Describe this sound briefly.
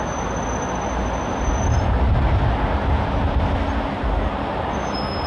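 Steady noise of busy city road traffic on a multi-lane boulevard, heard from above.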